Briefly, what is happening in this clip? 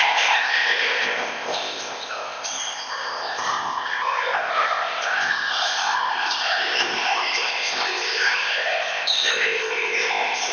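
Basketball being dribbled and bouncing on a hardwood gym floor during play, with players' and spectators' voices calling out across a large hall.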